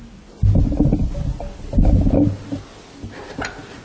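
Microphone handling noise: two bursts of low rumbling and knocking, the second about a second and a half after the first.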